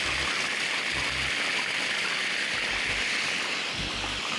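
Food frying in hot oil in a frying pan, a steady sizzle.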